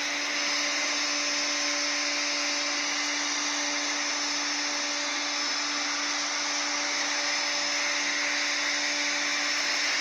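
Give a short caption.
Wood router mounted as a CNC router spindle, running at high speed with a steady whine while a ball-nose bit cuts a finishing pass across carved wood.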